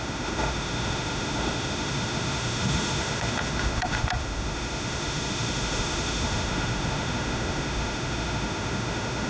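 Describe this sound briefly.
Outdoor background noise, steady and low, with faint hissy swells that come and go, broken by a few sharp clicks, some in quick pairs.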